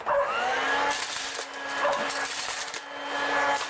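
Dirt Devil Plus hand vacuum switched on about a third of a second in, its motor whine climbing quickly to a steady pitch, over the gritty rattling of small rocks and debris being sucked into it.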